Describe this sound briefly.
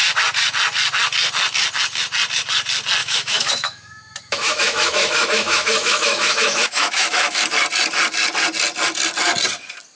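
Hand saw cutting green bamboo poles in quick back-and-forth strokes, in three bouts with short pauses between. A few bird chirps come before the sawing starts.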